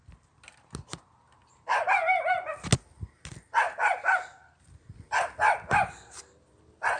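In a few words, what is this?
dog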